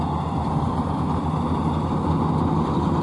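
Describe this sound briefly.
Maxxi NDR85 combine harvester running steadily while harvesting rice.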